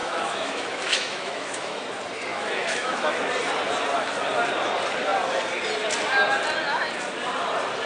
L'Aquila, cantoni - 2017-06-08 09-Quattro Cantoni
Ripresa in notturna
L'Aquila AQ, Italy, 8 June 2017